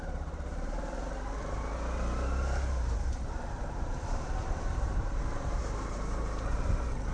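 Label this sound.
motorcycle engine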